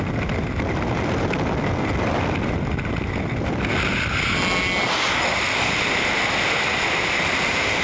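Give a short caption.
Freefall wind rushing over a skydiver's body-worn camera microphone: loud and steady.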